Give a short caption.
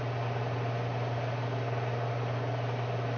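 A steady low hum with a few light metal clinks.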